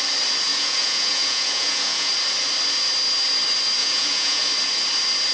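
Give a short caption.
Vacuum cleaner running steadily: an even rush of air with a thin, high whine held on one pitch.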